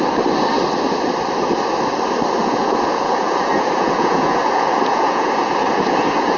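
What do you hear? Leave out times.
Sea waves breaking and foaming right at the shoreline: a continuous rushing wash of surf that stays at an even level, with no single crash standing out.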